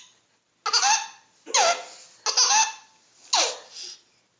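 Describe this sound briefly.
An adult hiccupping repeatedly, with a seven-month-old baby laughing out loud in reply.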